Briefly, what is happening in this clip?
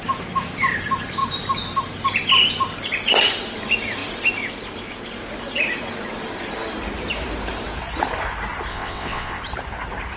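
Natural ambience of birds calling.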